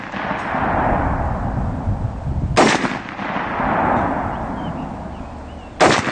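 .223 AR-15 rifle fired twice, about three seconds apart, each shot followed by a long rolling echo. There is no explosion: the shots do not set off the exploding target, which the shooter guesses he mixed wrong.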